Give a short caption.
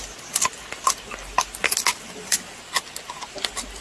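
Dog gnawing and crunching a dried pig ear.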